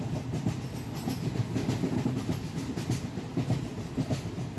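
Passenger train coach rumbling along slowly at a station, heard from aboard, with irregular wheel clicks and knocks from the rails.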